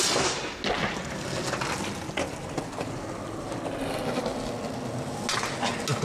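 Skateboard clacks on asphalt and wall: one loud clack with a short rattling tail right at the start, a sharp clack about a second in, a faint one midway, and two quick clacks near the end.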